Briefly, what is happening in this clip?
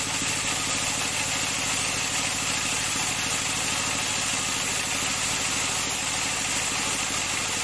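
Band saw mill running steadily, its blade ripping lengthwise through a log, over the even drone of the machinery driving it.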